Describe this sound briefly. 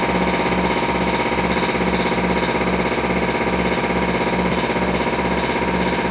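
Michelin VCX 100/3 piston air compressor (230 V, 2.2 kW electric motor) starting up and running loud and steady, about 81 dBA at 1.5 m, with a regular pulsing from the pump. Air rushing into the tank is plainly audible, which the owner thinks is due to turbulent flow.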